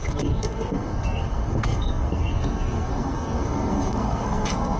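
Steady vehicle or traffic rumble with several sharp clicks and knocks scattered through it, the loudest about two seconds in and again near the end.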